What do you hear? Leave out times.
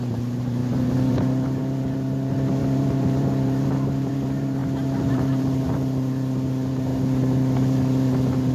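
Motorboat engine running steadily under load while towing a tube rider, over the rush of the wake and wind on the microphone.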